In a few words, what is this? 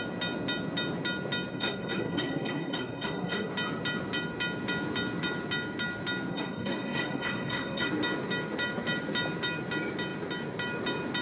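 crossing bell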